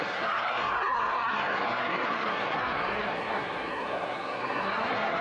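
Stadium crowd noise swelling as a javelin is thrown, with a long, wavering shout rising above it about half a second in.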